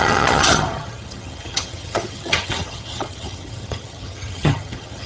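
Ranger Heat It craft heat tool blowing with a steady whir as it melts embossing glaze, switched off with two clicks about half a second in. Light ticks and one heavier thump follow near the end as things are handled on the table.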